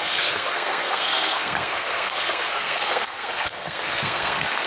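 Water running steadily into the pond: a steady hiss, with a few sharp clicks between about two and four seconds in.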